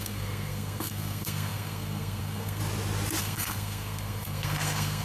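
Paper handling: a small sticker peeled and pressed onto a planner page, giving a few light clicks and taps, the sharpest about one and a half seconds in, over a faint low hum.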